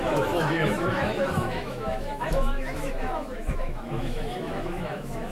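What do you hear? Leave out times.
Murmur of many people talking at once: overlapping conversations in a crowded room.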